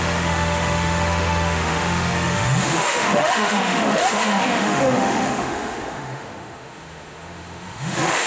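Lamborghini Aventador LP700-4's V12 running steadily, then revved hard about two and a half seconds in, its pitch bouncing up and down against the rev limiter. The revs fall away and it is revved again near the end, in an enclosed parking garage.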